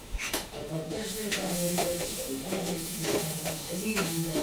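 Plastic instant-noodle packet crinkling as it is handled and turned in the hand, with irregular sharp crackles over a steady rustle.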